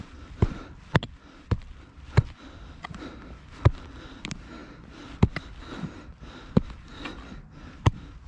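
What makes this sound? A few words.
digging tool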